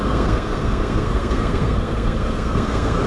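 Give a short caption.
BMW GS adventure motorcycle cruising at a steady speed, heard from the rider's seat: a constant rush of engine, wind and road noise with no gear changes or revving.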